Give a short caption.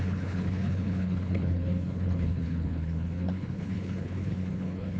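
Kubota DC-70 combine harvester's diesel engine running steadily under load while the machine cuts and threshes rice.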